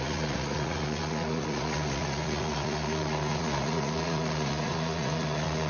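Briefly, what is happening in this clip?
PowerSmart 80V battery-powered two-stage snowblower running with a steady motor hum as it clears wet, slushy snow, growing louder as it comes closer.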